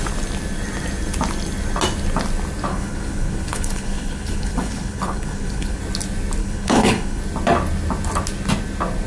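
Steel ladle stirring thick sambar in a metal pot to mix in ghee: soft wet stirring with scattered light clicks of the ladle against the pot, the loudest knock about six and a half seconds in. A low steady hum runs underneath.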